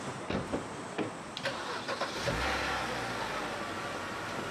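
Car doors of a BMW 3 Series sedan shutting with several sharp knocks. About two and a half seconds in the engine starts and then runs steadily.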